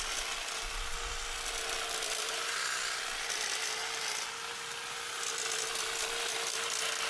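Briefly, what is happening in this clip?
DeWalt 20V Max cordless hedge trimmer (DCHT820B) running steadily with a constant electric hum, its reciprocating blades clipping through shrub branches with a stream of crackling snaps.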